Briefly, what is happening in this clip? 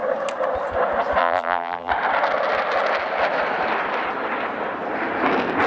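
Loud, steady jet noise of a pair of F-16 fighters on a low pass.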